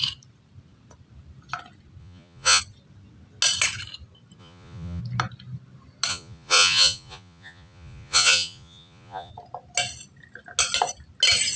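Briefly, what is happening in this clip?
Irregular sharp clinks and taps of a glass plate and boiled vegetables against a food chopper's bowl as boiled green chilies and shallots are tipped in, about two dozen separate knocks with pauses between.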